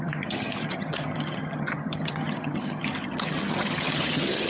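Scattered light clicks and scuffs from walking on a concrete path with two small leashed dogs, a few seconds of footstep and handling noise that grows a little louder near the end.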